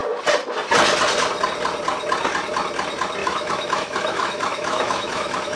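El Camino's engine cranking on the starter and firing unevenly as it tries to catch. It starts abruptly, gets louder about a second in, then runs on as a rough, pulsing sputter.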